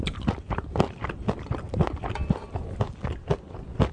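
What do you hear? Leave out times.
Close-miked chewing and wet mouth sounds of a person eating beef bulgogi with glass noodles and bean sprouts, dense small clicks and smacks with some crunching.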